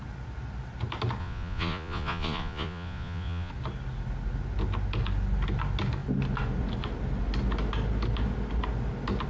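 Typing on a computer keyboard: faint, irregular keystrokes in short quick runs, over a low steady hum.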